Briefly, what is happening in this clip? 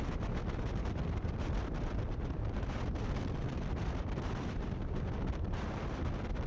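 Heavy wind noise on a helmet or bike-mounted action camera at about 125 kph on a Yamaha Mio 4-valve 205cc scooter.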